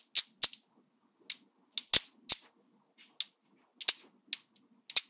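Small magnetic balls clicking sharply as they snap onto a hand-built cylinder of magnetic balls, about fifteen irregular clicks, some in quick pairs.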